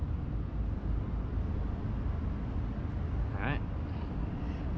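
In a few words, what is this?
torch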